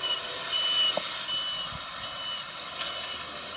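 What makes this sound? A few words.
reversing alarm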